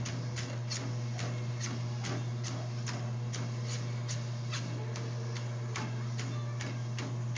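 A child's feet running on a treadmill belt, a steady beat of about three footfalls a second, over the constant hum of the treadmill motor.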